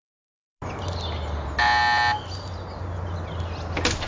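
A short silence, then a steady low background hum; about two seconds in, a doorbell buzzes once for about half a second.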